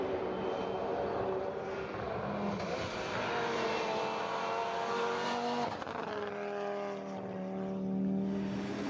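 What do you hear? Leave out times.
Audi Sport quattro S1 rally car's turbocharged five-cylinder engine at full throttle, its pitch repeatedly climbing and dropping through gear changes as it approaches, passes close by and pulls away.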